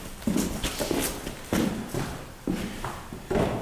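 Footsteps on a concrete floor: a person walking, about two soft steps a second.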